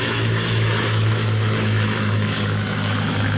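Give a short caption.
Avro Lancaster's four Rolls-Royce Merlin V12 engines running as the bomber flies past, the loud engine note falling steadily in pitch as it goes by.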